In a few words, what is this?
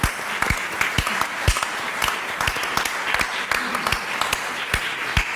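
applause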